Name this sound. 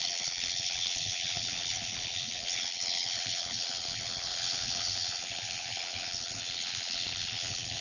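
tattoo machine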